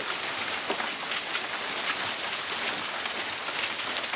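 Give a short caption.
Hail and heavy rain pelting a patio, tables and a boat: a steady, dense patter of countless small impacts.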